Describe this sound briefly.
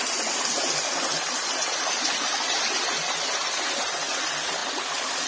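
A small, shallow woodland brook running steadily over moss-covered stones and boulders: a continuous rush and trickle of water.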